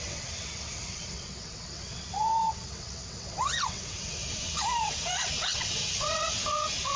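Short clear-pitched animal calls: a single arched note, then one sharply rising call, a cluster of calls, and a quick run of short level notes near the end, over a steady high hiss.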